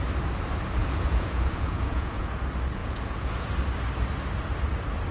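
Steady outdoor background noise with a low, uneven rumble, and no bird calling. A faint tick comes about three seconds in.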